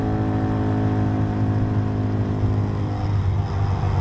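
Honda Monkey 125's air-cooled single-cylinder four-stroke engine running at a steady pitch under way, with the note breaking up about three seconds in.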